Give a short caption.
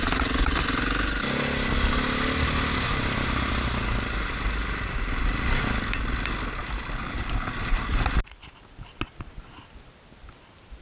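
Dirt bike engine running as it rides over a rocky trail.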